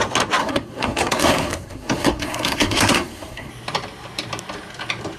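VHS cassette being handled and loaded into a VCR: a fast run of plastic clicks and clatter, then scattered single clicks as the deck takes the tape and starts playing.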